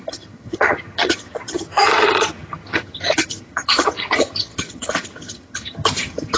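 Kittens playing with a feather wand toy on carpet: scattered light taps and clicks, with one short buzzy rasp about two seconds in.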